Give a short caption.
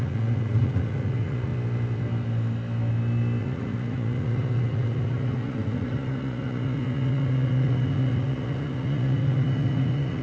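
Honda Today 50cc moped's single-cylinder four-stroke engine running at a steady pitch, heard from inside the scooter's under-seat helmet compartment. A few brief knocks cut through it.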